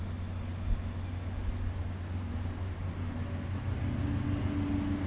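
Steady low background hum, with a faint humming tone joining in during the second half and a soft thump about half a second in.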